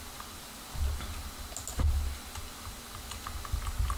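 Computer keyboard being typed on: scattered light key clicks with a few low bumps, the loudest about two seconds in, and a quicker run of taps near the end.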